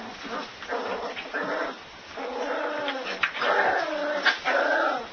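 Five-week-old Labradoodle puppy growling and whining in a string of short pitched calls, the longer and louder ones coming in the second half.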